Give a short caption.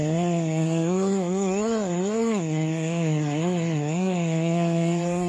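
Chainsaw cutting into the trunk of an ash tree at its base: after a quieter steady stretch.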